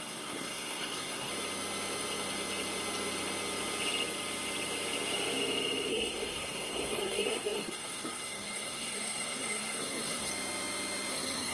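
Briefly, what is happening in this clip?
Warco WM180 mini lathe running, its motor and drive giving a steady whine while the tool takes a turning cut along the spinning workpiece.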